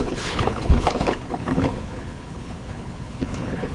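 Handling noise from an RC truck's plastic body shell being lifted off its chassis: a few light clicks and taps of hard plastic in the first two seconds, then quieter rustling.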